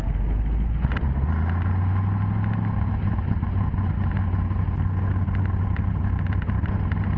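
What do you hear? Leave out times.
Winged sprint car's V8 engine being warmed up, heard from on board the car, running at a low steady pace.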